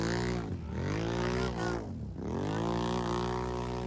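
Off-road racing machines' engines revving hard in a mud race run, with three rising surges of revs. The pitch drops sharply about a second in and again about two seconds in before climbing again.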